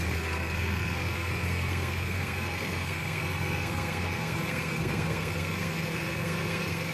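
Bus's diesel engine running steadily in second gear, heard from inside the cab. Its low drone shifts a little higher in pitch about four seconds in.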